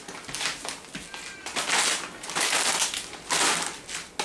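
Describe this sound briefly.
Plastic chip packets and a plastic shopping bag crinkling and rustling in short, uneven bursts as they are handled and rummaged through.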